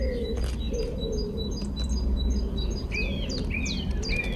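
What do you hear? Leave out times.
Small songbirds chirping and trilling in a garden.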